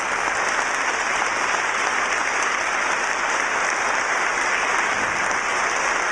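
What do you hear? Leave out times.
A large audience and the seated band members applauding together, a long, steady round of clapping.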